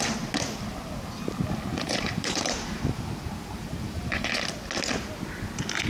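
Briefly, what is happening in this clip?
Boots of a squad of drill cadets stamping on asphalt in a few sharp clusters of hits as they march, halt and stand to attention.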